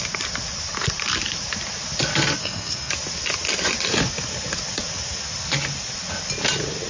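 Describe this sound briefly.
Irregular clicks, taps and light knocks of small objects being handled.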